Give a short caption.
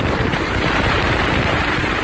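Wind buffeting the microphone of a moving motorcycle, with the bike's engine running steadily underneath.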